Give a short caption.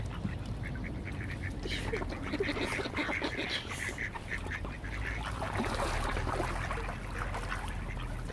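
Mallard ducks quacking in irregular bouts.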